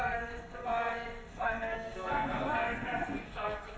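Speech only: a person speaking continuously over a public-address microphone, with a low rumble underneath.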